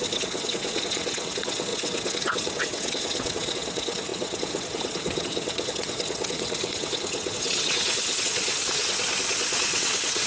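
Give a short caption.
Pork frying with a steady sizzle in a cast-iron skillet.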